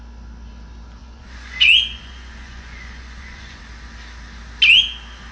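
Spotted redshank giving its sharp, rising 'chiwit' call twice, about three seconds apart.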